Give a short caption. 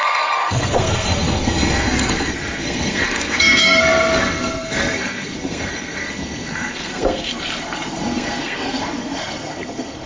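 Passenger train running past on the tracks: a steady rumble of wheels on rail.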